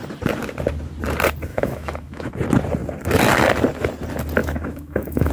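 Gift wrapping and a handbag being handled: crinkling and rustling with many small clicks and taps. The loudest crinkle comes a little past halfway.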